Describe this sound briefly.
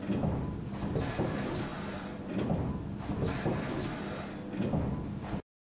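Arburg Allrounder 470 A all-electric injection moulding machine running.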